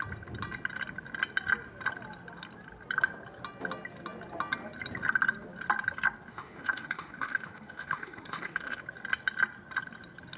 Møhlenpris, Bergen, Norwegen - Bergen - science center Vilvite, food roboter 02
a second recording of the same roboter - more close and direct.
international sound scapes - topographic field recordings and social ambiences